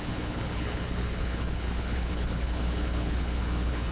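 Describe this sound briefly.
Steady hiss with a low electrical hum underneath.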